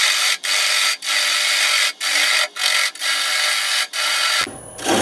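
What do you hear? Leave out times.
Bowl gouge cutting the tenon off the base of a spalted beech bowl spinning on a lathe.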